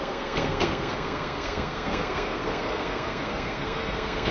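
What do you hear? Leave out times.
R160B Siemens subway car running, heard from inside the car: a steady rumble of wheels on the rails.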